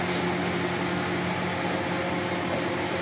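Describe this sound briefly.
Bakery machinery running with a steady low hum and drone, with a few short knocks and clatters.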